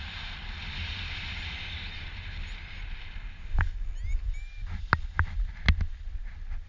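Air rushing over the microphone during a paraglider's final glide just above the grass. About four seconds in it gives way to a few sharp knocks and thuds as the pilot touches down and steps out on the landing field.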